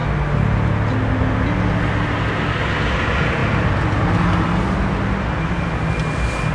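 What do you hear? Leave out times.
Steady road traffic noise, a low rumble and hiss, with low held tones underneath that shift pitch now and then.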